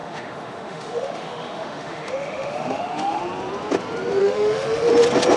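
Traction motors of a 521-series electric train whining as it accelerates away from a station, several tones rising together in pitch, played back at six times speed. Wheel clatter over rail joints builds near the end.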